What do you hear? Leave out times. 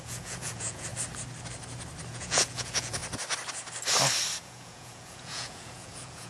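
Pug puppies snuffling, with a few short noisy snorts.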